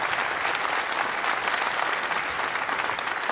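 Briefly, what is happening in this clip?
A large audience in a big auditorium clapping steadily, many hands at once.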